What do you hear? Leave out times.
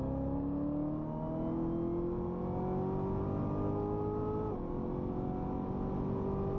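Chevrolet Corvette C7 Z06's supercharged 6.2-litre V8 under hard acceleration.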